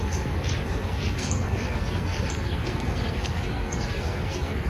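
Outdoor ambience by open water: a steady low rumble with scattered faint, short high chirps, about one every second.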